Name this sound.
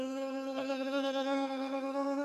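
voice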